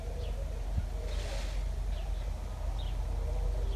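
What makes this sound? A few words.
peacock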